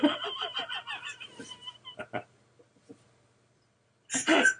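Men laughing: a run of chuckles that fades out over about two seconds, then one short, loud burst of laughter near the end.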